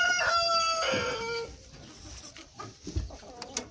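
A rooster crowing, the long call already under way and trailing off with a drop in pitch about one and a half seconds in. After it come quieter scattered knocks, with a low thump about three seconds in.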